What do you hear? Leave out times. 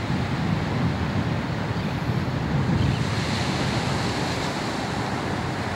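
Small waves breaking and washing up a sandy shore, mixed with steady wind noise on the microphone.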